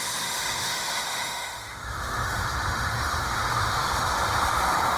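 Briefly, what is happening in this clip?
HO scale model passenger train running, its locomotive's LokSound decoder playing diesel engine sound through a small onboard speaker.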